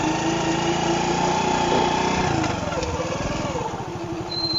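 The small single-cylinder engine of a mini Honda C70-style motorcycle, built from a 1994 Honda Grand, running steadily. About two seconds in its pitch drops and it settles to an uneven idle with separate firing pulses.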